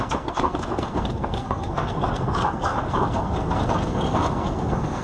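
Toboggan sled rumbling and rattling as it runs fast down a stainless steel slide chute. It cuts off abruptly about half a second before the end.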